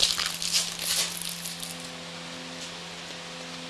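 Shiny plastic wrapper of a trading-card pack crinkling and tearing as it is peeled open by hand, for about the first two seconds. After that only a faint steady hum remains.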